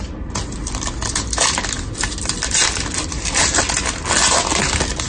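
Foil wrapper of a 2021 Donruss football trading-card pack being crinkled and torn open by hand, a run of irregular sharp crackles starting about half a second in.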